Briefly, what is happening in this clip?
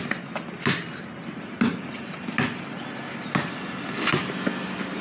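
Basketball bouncing on a concrete driveway.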